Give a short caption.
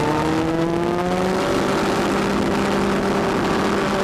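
Turbocharged Kawasaki ZX-10R motorcycle engine in an MK Indy kit car, heard on board while driven hard: the engine note climbs and falls again and again as it accelerates and slows, with sudden breaks in pitch, over a steady hiss.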